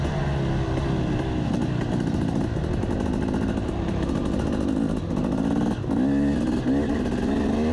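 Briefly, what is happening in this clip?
Off-road motorcycle engine running hard on a trail ride, its pitch rising and falling again and again as the throttle is opened and closed.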